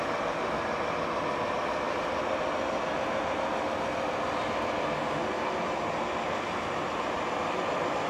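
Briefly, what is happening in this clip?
Radio-controlled model trucks running: a steady, unbroken whine of small electric motors and gearboxes over a haze of noise.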